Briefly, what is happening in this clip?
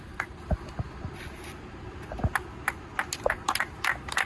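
A small group clapping by hand.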